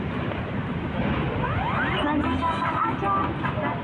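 Busy city-street ambience: a steady wash of road traffic, with passers-by talking close by, their voices strongest in the second half. A short rising tone sounds just before two seconds in.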